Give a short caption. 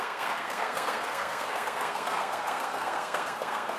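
Audience applauding.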